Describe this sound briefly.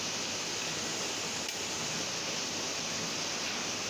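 Heidelberg GTO offset printing press running: a steady, even rush of machine noise with no distinct strokes or changes.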